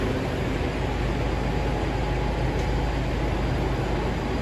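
Walk-in freezer evaporator fans running, a steady rush of air with a low hum.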